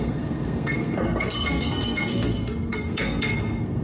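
Metal parts and tools clinking together during work on a disassembled pump motor: several light metallic strikes, one about one and a half seconds in ringing on for more than a second.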